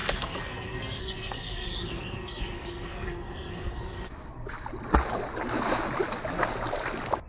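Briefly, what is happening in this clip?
Hooked carp thrashing at the surface close to the bank, water splashing and sloshing in several short bursts.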